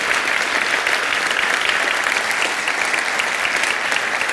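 Audience applauding: many people clapping at once in a steady dense patter that keeps going and begins to thin near the end.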